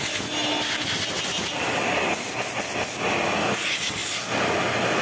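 CNC router spindle and dust extraction running loud and steady while the router mills hinge cup holes in a wood-grain panel. A high hiss cuts in and out about once a second as the bit works.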